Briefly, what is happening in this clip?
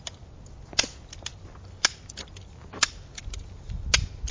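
BB gun shots.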